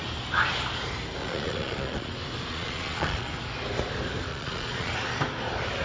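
Steam cleaner mopping a tiled floor: a steady rushing hiss over a low hum, with a few light clicks as the floor nozzle and its microfibre cloth are pushed about. A brief squeak about half a second in is the loudest moment.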